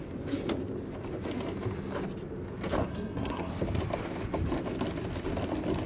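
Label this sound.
wrench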